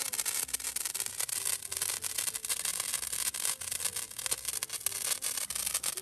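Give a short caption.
A handheld sparkler burning with a dense, continuous crackling fizz.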